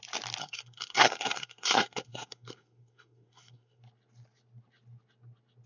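Foil trading-card pack being torn open, its wrapper crackling and crinkling in a dense run for about the first three seconds. After that there are only faint scattered ticks.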